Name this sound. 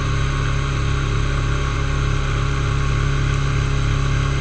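milling machine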